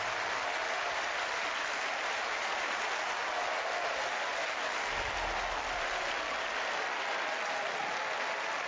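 Theatre audience applauding steadily, a dense clapping throughout.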